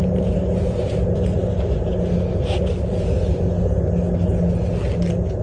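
A steady low rumble with a constant hum, a few faint ticks, and one sharp click near the end.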